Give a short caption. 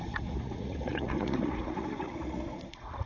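Scuba diver breathing underwater through a regulator.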